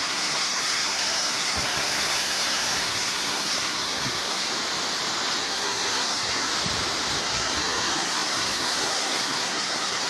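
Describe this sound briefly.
Steady rushing wash of small Lake Michigan waves breaking on the beach, with a few brief low thumps of wind on the microphone.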